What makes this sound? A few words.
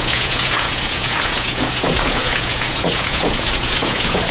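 water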